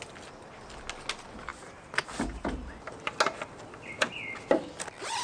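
Scattered sharp clicks and knocks as tent poles are seated in their corner fittings and the inner tent is clipped on, pole ends tapping a wooden deck, with a brief swish of tent fabric near the end.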